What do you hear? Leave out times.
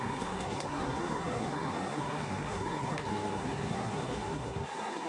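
Steady roadside traffic noise of passing motor vehicles.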